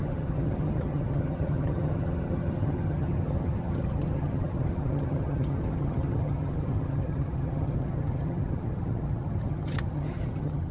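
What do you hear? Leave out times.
Mercedes-Benz Actros truck heard from inside the cab while cruising on the highway: a steady engine drone with road rumble.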